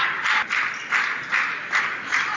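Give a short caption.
Table tennis rally.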